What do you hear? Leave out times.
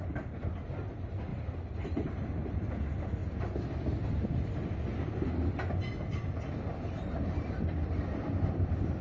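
Freight train of grain hopper wagons rolling past, wheels clattering on the rails in a steady rumble.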